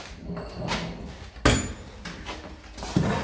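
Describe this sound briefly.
Irregular knocks and clicks of hand-tool work on car parts in a workshop.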